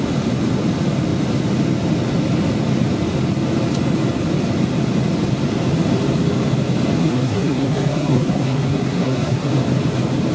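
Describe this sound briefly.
Steady cabin roar inside a Boeing 757-200 in flight: its Rolls-Royce RB211 engines and the rush of air, heard from a window seat.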